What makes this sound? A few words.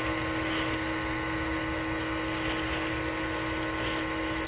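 pipe puller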